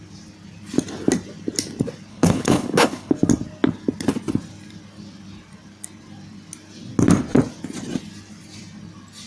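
Small tools working thin jewelry wire, most likely pliers: a run of irregular sharp clicks and taps, then a second, shorter cluster near the end that holds the loudest knock.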